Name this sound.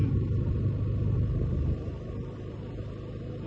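vehicle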